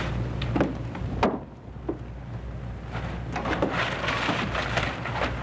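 Scattered knocks and clatter of objects being handled, over a steady hiss and low hum from a worn film soundtrack; the sharpest knock comes a little under one and a half seconds in.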